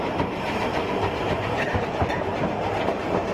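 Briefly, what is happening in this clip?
Narrow-gauge steam railway train running steadily along the track, its carriages rumbling and clattering.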